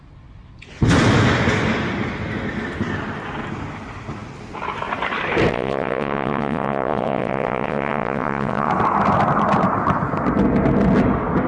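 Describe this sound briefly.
Thunder.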